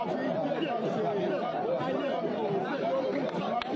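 Speech: several voices talking over one another at a steady level.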